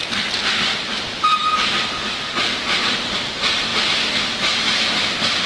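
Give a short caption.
Nilgiri Mountain Railway steam locomotive.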